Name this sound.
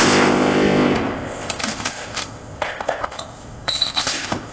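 rifle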